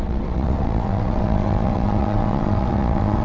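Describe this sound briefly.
Polaris Sportsman 570 ATV's single-cylinder engine heard from the rider's seat at high revs.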